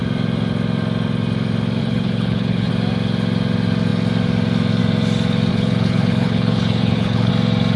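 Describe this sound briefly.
Riding lawn tractor's engine running steadily as the tractor drives slowly along.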